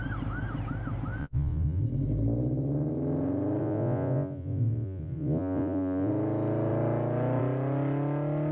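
Scion FR-S's flat-four engine pulling hard, its pitch rising, dropping at a gear change about four and a half seconds in, then rising again; near the end a rapid string of sharp exhaust pops and crackles as the throttle closes, from its pop-and-bang backfire tune. Before that, for about two seconds, a repeating warbling tone sits over the engine until it cuts off abruptly.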